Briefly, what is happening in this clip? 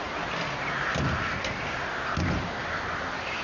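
Hinged sheet-metal engine-compartment door on a diesel locomotive being handled and shut: four short knocks and clanks.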